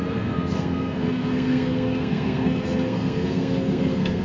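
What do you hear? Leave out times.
Excavator's diesel engine running steadily under hydraulic load as the grapple swings and grabs brush, heard from inside the closed cab, with a few faint clicks.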